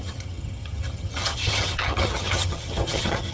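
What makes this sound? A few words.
room tone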